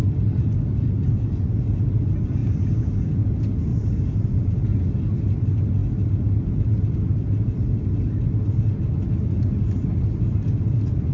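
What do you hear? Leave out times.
Steady low rumble of an Airbus A330-300 airliner's engines and airflow heard from inside the passenger cabin, even and unchanging throughout.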